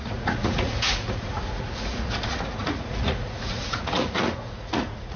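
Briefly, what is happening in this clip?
Hard plastic body panels of a SYM Fiddle 3 scooter knocking and clicking as they are pressed and pulled by hand at the floorboard: a handful of sharp clicks.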